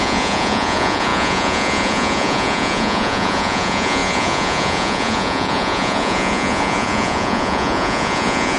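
Steady outdoor city background noise: an even hum of distant traffic.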